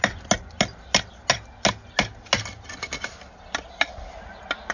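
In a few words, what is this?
knife chopping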